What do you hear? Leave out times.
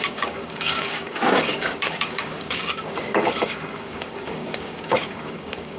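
Irregular metallic clinks and knocks.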